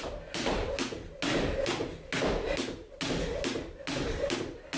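Skipping with a jump rope on a hardwood floor: the rope slapping the floor and feet landing in a steady rhythm of about two strikes a second.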